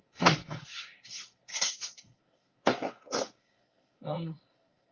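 A container of green juice being shaken by hand in a series of short, noisy bursts, to remix juice that has separated.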